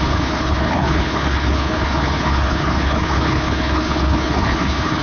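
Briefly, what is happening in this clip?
Heavy diesel machinery running steadily with a deep, constant rumble: a concrete mixer truck and a concrete pump working together.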